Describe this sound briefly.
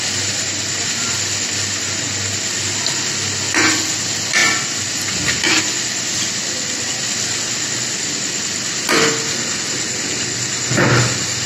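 Paneer bread pakoras deep-frying in hot oil in a metal kadai, a steady sizzle, with a metal slotted spoon clinking and scraping against the pan about a dozen times as the pakoras are turned.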